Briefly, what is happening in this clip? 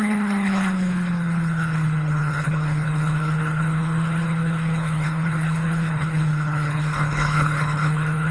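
Onboard sound of a Skip Barber open-wheel race car's four-cylinder engine running hard, its pitch climbing slowly and falling sharply at each gear change.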